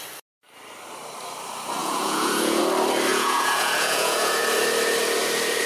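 A motor vehicle engine getting louder over about two seconds, then running loud with a slowly rising whine as it accelerates.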